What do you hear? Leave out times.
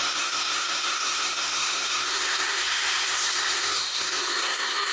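DeWalt drill spinning a tapered drill-and-countersink bit into a board, boring the pilot hole and countersink.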